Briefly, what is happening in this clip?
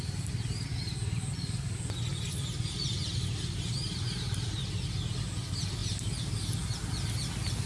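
A steady low rumble, like a running motor or distant traffic, with small birds chirping over it.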